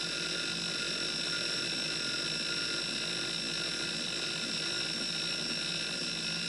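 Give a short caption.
Desktop hard disk drive running seek tests: a steady spindle whine under the continuous rapid chatter of the head actuator seeking back and forth.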